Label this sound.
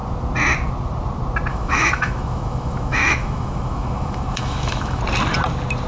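duck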